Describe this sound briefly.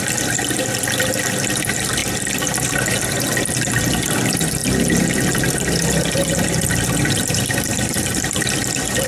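Aquarium air bubbles rising and bursting at the surface in a steady fizzing, bubbling stream, over a low steady hum.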